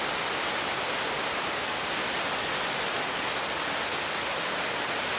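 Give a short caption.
Steady rush of water cascading down the walls of the 9/11 Memorial reflecting pool and into its square central void.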